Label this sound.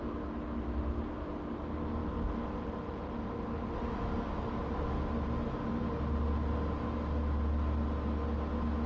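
machine hum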